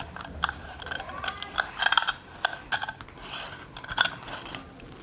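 Metal back cap of a torch being screwed onto its body: irregular light scraping clicks of the threads and small metal knocks as the cap is turned by hand.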